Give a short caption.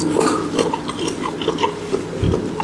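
A person chewing a mouthful of stir-fried Singapore rice noodles.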